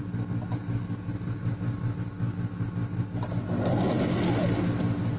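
Singer domestic sewing machine stitching pleats into a waistband seam, its motor running steadily, getting louder for about a second around three and a half seconds in.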